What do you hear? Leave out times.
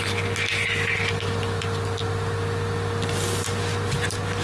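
Hands sliding and rubbing a paper border strip flat against a page on a cutting mat.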